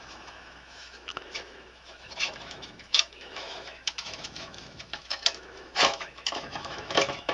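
Handling noise from a tube radio chassis being worked back into its plastic cabinet: irregular light clicks, knocks and rustling of metal and wires against the case. The loudest knocks come about three, six and seven seconds in.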